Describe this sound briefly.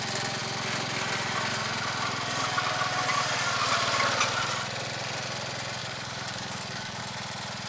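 Kohler K-241A 10 hp single-cylinder engine of a Cub Cadet 107 garden tractor running under load while plowing snow.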